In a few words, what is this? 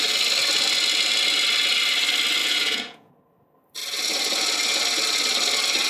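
wood lathe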